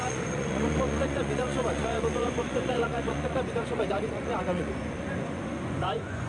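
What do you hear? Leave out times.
A man talking over road traffic.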